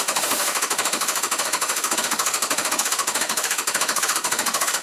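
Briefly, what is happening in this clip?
Mainspring winder's ratchet clicking rapidly and evenly as its crank is turned, winding a loop-end clock mainspring tight onto the arbor.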